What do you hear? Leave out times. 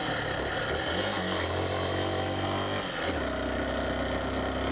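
Yamaha Factor 150 motorcycle's single-cylinder four-stroke engine running steadily under load while climbing a steep hill, heard from the rider's position with road and wind noise.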